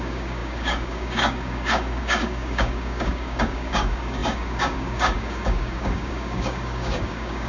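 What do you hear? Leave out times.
Carving knife paring wood from the heel of a flamenco guitar neck.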